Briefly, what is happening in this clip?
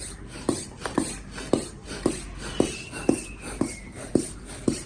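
Hand-operated floor pump being worked by hand, inflating a vinyl paddling pool's ring.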